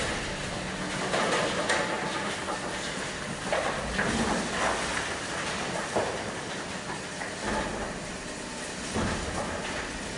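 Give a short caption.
Hydraulic excavator running steadily while its crusher jaws chew through reinforced concrete, with irregular crunching and cracking of concrete and clatter of falling rubble.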